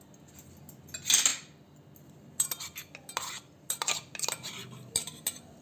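Steel spoon and stainless-steel mixer jar clinking and scraping against each other and a steel pot as paste is scraped out of the jar. There is one longer scrape about a second in, then a quick run of clinks and scrapes.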